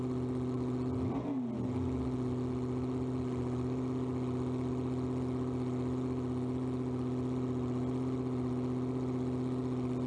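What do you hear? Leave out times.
Supercharged alcohol-burning big-block Chevy V8 of a front-engine dragster idling steadily.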